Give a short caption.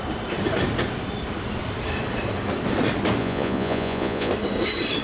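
Railroad cars rolling past, wheels clacking over rail joints, with high-pitched wheel squeal that comes and goes, typical of cars taking the curve of a wye.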